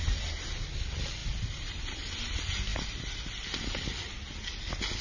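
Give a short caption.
Dry rice straw rustling and crackling faintly as it is handled.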